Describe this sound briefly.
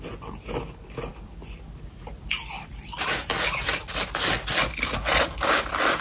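Freezer frost being bitten and chewed close to the microphone.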